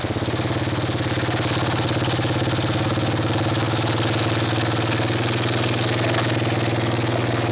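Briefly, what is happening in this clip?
Honda ATV engine running steadily under way, its pitch rising and falling a little with the throttle, with scattered short knocks and rattles as the machine jolts over the rough, muddy trail.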